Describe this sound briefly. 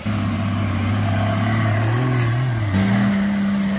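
Off-road 4x4 buggy engines revving hard as the vehicles claw up a steep muddy slope, the engine note rising and falling with the throttle. The sound changes abruptly a few times.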